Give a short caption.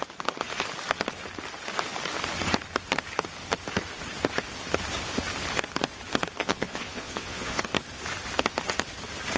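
Heavy rain falling steadily: a dense hiss crowded with many sharp separate taps of drops striking close by.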